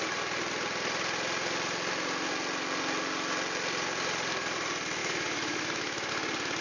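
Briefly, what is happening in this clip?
ATCO cylinder lawn mower's small Suffolk petrol engine running with a fast, rapid firing beat.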